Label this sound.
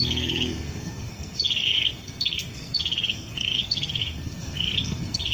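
bird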